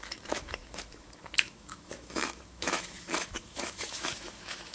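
Close-miked biting and chewing of fresh cucumber: an irregular run of crisp, wet crunches, several a second.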